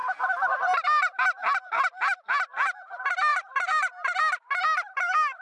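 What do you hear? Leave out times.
A huge flock of geese calling overhead: a dense, unbroken chorus of overlapping honks and yelps from hundreds of birds.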